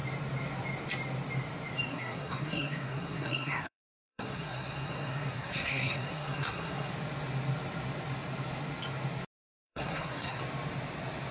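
Masala roti cooking in oil on a hot iron tawa: a steady low hum with an even sizzling hiss, a few light clicks and a short scrape about six seconds in. The sound cuts out to silence for a moment twice.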